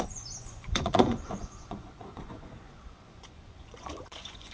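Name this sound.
boat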